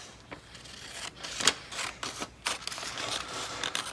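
Large scissors cutting glossy magazine paper: several separate snips, starting about a second in, as a cutout is cut in half.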